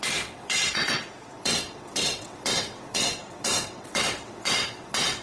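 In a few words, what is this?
hammer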